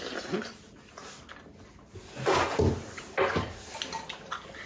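Close-up eating and drinking sounds at a dinner table. After a quiet start, a cluster of short, wet slurps and mouth noises comes about halfway through.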